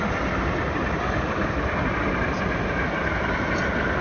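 Steady background hubbub of a crowded exhibition hall, with a faint steady whine running through it.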